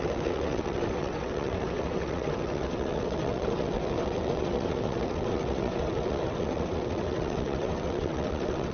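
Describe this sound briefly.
Row of SWF multi-head commercial embroidery machines running, a steady mechanical chatter with a fast, even needle rhythm.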